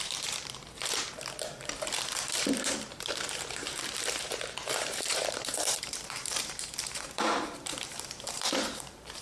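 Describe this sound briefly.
Plastic zip-lock parts bags crinkling and rustling as they are handled and pulled open, with a few louder, sharper crackles along the way.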